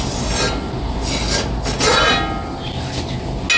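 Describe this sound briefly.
Steel spoon scraping through sticky crushed peanuts and caramelised sugar in a steel plate as the hot chikki mixture is spread flat.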